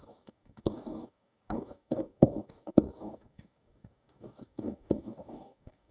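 Stylus writing digits on a tablet screen: a series of irregular taps and short scratchy strokes.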